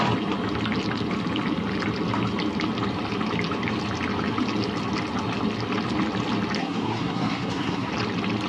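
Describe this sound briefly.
Coconut-milk vegetable stew simmering in a frying pan, its thick sauce bubbling with a steady run of small pops.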